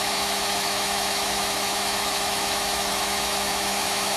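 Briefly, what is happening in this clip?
Handheld hair dryer running steadily close to the microphone: a loud, even rush of air over a steady motor hum.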